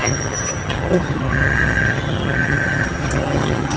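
Two half-second bird calls about a second apart, over faint street noise and distant voices.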